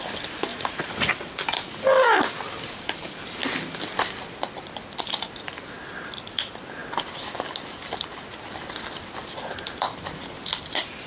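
Scarlet macaw feeding from a stainless steel bowl: scattered beak clicks and taps on the metal and the food, with two short calls, the louder about two and a half seconds in and a second near the end.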